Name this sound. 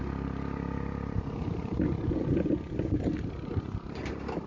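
utensils clattering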